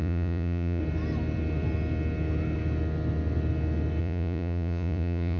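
Boeing 737-800's CFM56-7B turbofan engines heard from inside the cabin during the climb after takeoff: a steady, loud drone with a cluster of high whining fan tones above it.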